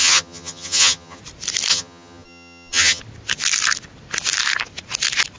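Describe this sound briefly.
Clay figures with a dried, hardened surface being squeezed and pulled apart by hand.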